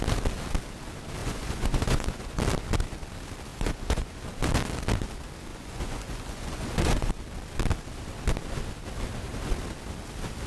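A series of irregular sharp bangs and cracks, some coming in quick clusters, with the loudest about four and a half and six and a half seconds in.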